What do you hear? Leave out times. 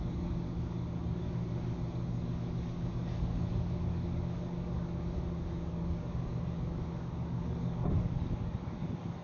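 An idling engine giving a steady low hum.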